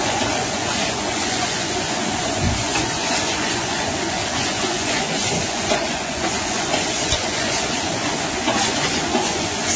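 Onions, mushrooms and tomato paste frying over high heat in a large stainless steel pan: a steady sizzling hiss, with a metal slotted spoon scraping and clicking against the pan as it is stirred.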